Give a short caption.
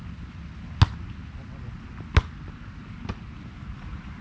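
Volleyball being struck by hand.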